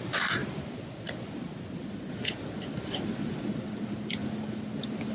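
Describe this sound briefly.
Snail adhesive tape runner rolled along the back of a small paper cutout.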